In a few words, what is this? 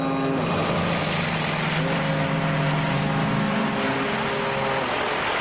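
sea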